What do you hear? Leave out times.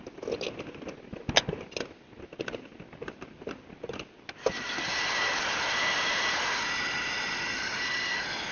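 Scattered clicks and knocks as the brass bowl and tools are handled on the bench.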